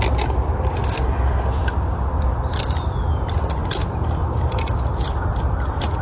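Scattered light, sharp clicks and ticks, one louder near the middle, over a steady low rumble.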